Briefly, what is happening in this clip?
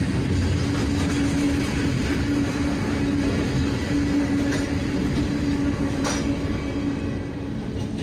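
Loaded tank cars of a long freight train rolling past, with steady wheel-and-rail noise and a steady low tone underneath.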